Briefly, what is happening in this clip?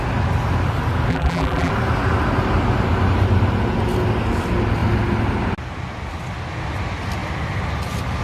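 Steady low rumble of road-vehicle noise, like a car running on the road.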